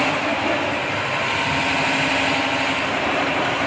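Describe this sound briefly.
Electric wet grinder running steadily, its motor humming while the stones grind idli-dosa batter, with a few light clicks along the way.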